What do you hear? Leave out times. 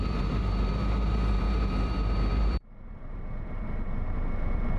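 AgustaWestland AW139 twin-turbine helicopter in flight.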